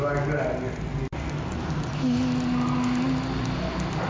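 A woman's voice: a few quiet words, then a single held humming note starting about two seconds in and lasting under two seconds.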